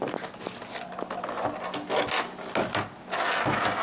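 Hands handling a bare laptop LCD panel and the plastic screen lid as the panel is fitted back into place: scattered clicks and rubbing, with several sharp knocks and a short stretch of rustling in the second half.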